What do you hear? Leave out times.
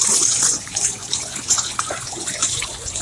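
Water splashing and churning from a children's paddle boat's plastic paddle wheel as it turns.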